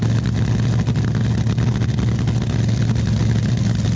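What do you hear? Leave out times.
Top Fuel dragster's supercharged nitromethane V8 idling loudly and steadily at the starting line.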